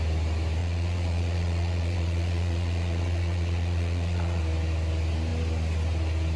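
Cessna 172's piston engine and propeller at takeoff power, heard from inside the cockpit: a loud, steady low drone at constant pitch.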